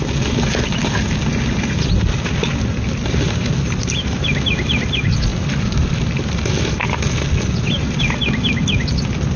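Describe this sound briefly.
Knife slicing garlic cloves on a round wooden chopping block: a dozen or so sharp knocks of the blade against the wood at irregular intervals. Birds chirp in short rapid trills in the background.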